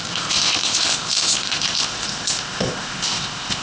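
Trading-card packs and boxes being handled and opened on a table: light crinkles of foil wrapper and packaging with scattered small clicks, most of them in the first half.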